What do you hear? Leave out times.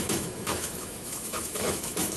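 Hands and a spoon pressing and patting powdered seasoning into a slab of raw beef on a plastic cutting board.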